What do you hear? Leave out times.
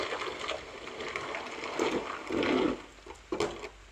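Long-handled stable broom sweeping straw across a wet concrete yard in repeated scraping strokes.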